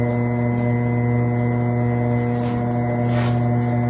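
A steady electrical hum with a stack of overtones, unchanging throughout, with a faint brief scrape about three and a half seconds in.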